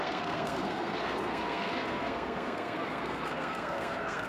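Airbus A321's jet engines, IAE V2500s, spooling up for the takeoff roll: a steady jet roar with a whine rising in pitch through the second half.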